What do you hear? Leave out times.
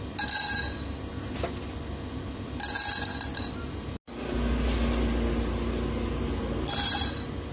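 Dry whole spices (bay leaves, dried red chillies, coriander seeds and peppercorns) dropped into a pot and moved about, rattling and clinking in several short bursts.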